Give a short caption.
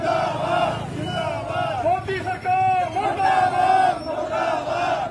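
A large crowd of protesting farmers shouting slogans together, loud and continuous, phrase after phrase.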